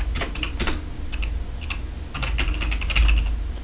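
Typing on a computer keyboard: quick clusters of keystroke clicks with short pauses between them.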